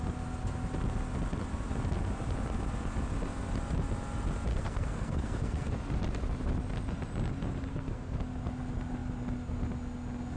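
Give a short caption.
BMW E46 SpecE46 race car's straight-six engine running hard, heard from inside the cockpit, with wind and road noise.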